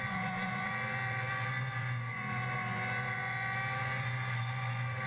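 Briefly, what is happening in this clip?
Snowmobile engine running under load.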